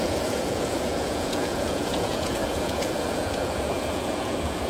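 Steady rumbling hiss of a gas camping burner firing under a large cast-iron Dutch oven, with water simmering and bubbling on the hot lid.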